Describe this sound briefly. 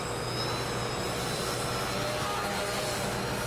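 Small RC model plane's motor and propeller whining as it flies aerobatics.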